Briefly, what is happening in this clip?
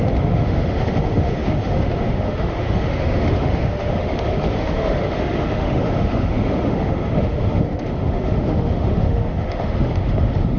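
Single-cylinder dual-sport motorcycle engine running as the bike rides over a rough, rocky dirt track, with wind on the helmet camera's microphone.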